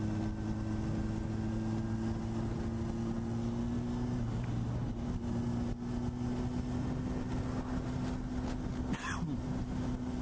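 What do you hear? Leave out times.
Honda 919's inline-four engine running at a steady cruise through its stock exhaust, its note holding an even pitch with only slight dips and rises.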